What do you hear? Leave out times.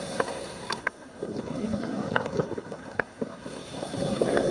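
A scuba diver's breathing through a regulator underwater.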